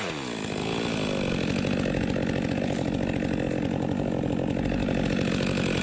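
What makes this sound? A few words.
chainsaw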